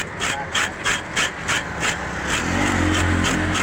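A metal scaler scraping the scales off a milkfish in quick, even strokes, about three a second. About two-thirds of the way through, a motor vehicle's engine hum comes in underneath.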